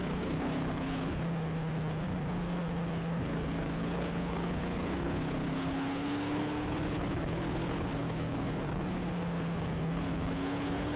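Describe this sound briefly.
Race car engine heard from inside the cockpit under race conditions, its pitch repeatedly climbing and dropping with throttle and gear changes, over heavy road and wind noise. Loud enough to overload the microphone.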